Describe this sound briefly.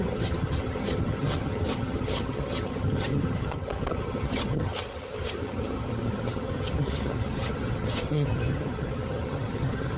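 Honey bees buzzing in a steady swarm hum around an opened hive, with scattered clicks and knocks from the frames and bee brush being handled.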